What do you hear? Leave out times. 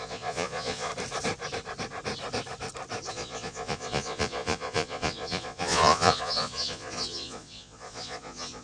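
Golden retriever panting while it grips and chews a wooden stick, with many short clicks of teeth on the wood.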